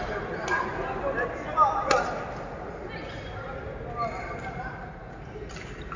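Badminton rackets striking a shuttlecock during a rally: several sharp hits at irregular intervals, the loudest about two seconds in, over background chatter.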